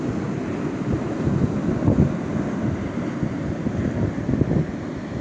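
Wind buffeting the microphone over the steady wash of surf on a beach.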